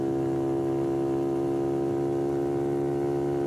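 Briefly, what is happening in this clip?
Honda Grom's 125 cc single-cylinder four-stroke engine at full throttle on track.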